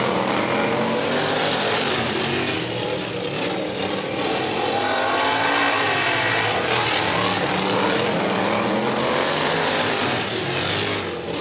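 Several outlaw-class racing lawn mowers running flat out in a pack, engine pitch rising and falling as they pass close and pull away around the oval.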